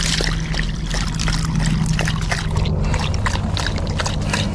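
White mixed-breed dog lapping water from a collapsible silicone bowl, a quick run of wet laps and splashes over a steady low rumble.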